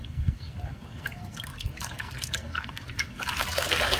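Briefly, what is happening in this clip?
Water splashing and trickling as a tie-dyed cloth is swished and squeezed by hand in a plastic tub of water.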